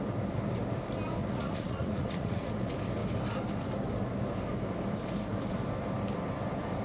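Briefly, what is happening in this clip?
Keihan limited express electric train running at speed, heard from inside the front car: a steady rumble of wheels on rail with a low motor hum and scattered clicks from the rail joints.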